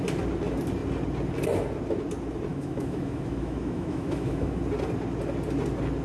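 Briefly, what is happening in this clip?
Steady low hum in the room.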